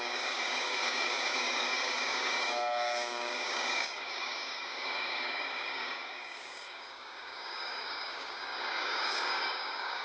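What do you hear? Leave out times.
Shortwave receiver audio in AM while tuning across the 25-metre band.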